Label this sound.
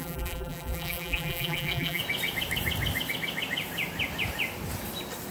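bird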